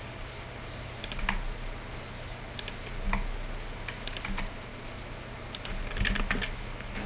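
Scattered, irregular clicks of a computer keyboard and mouse being worked, over a steady low electrical hum.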